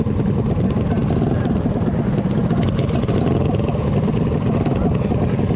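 Mini bike engines idling steadily at close range, several running at once, with no revving.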